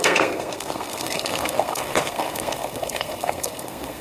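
Thick stew simmering in a cast iron Dutch oven over campfire coals, bubbling with many small irregular pops. One sharper click about two seconds in.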